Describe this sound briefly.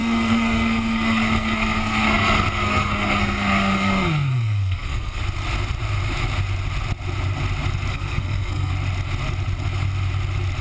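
Yamaha YZF-R1 inline-four engine running at steady cruising revs.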